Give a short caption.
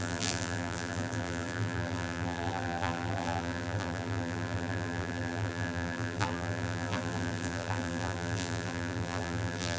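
Flatbread dough for an egg roll sizzling in a little oil in a hot flat pan, with occasional clicks and scrapes from a metal spatula, over a steady low hum.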